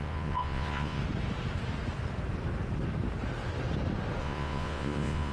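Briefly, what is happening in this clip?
Double-stack intermodal container train rolling past: a steady low rumble of freight car wheels on the rails, with a few sharp clicks in the later part.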